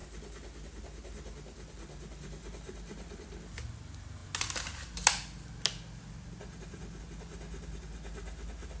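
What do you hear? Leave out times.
Wax crayon scratching across paper as a picture is coloured in, with scattered sharp clicks and taps.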